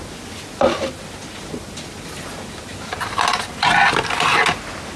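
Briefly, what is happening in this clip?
Painting things being set down on a wooden desk, a few separate knocks and clicks.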